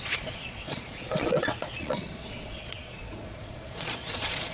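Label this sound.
chicken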